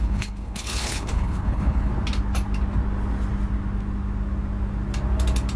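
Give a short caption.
Hand tools and metal parts handled on a workbench: a few scattered clicks and clinks.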